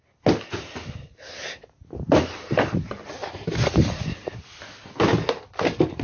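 Handling noise: a string of irregular knocks and thumps with rustling between them as things are picked up and moved about. The loudest knock comes about two seconds in.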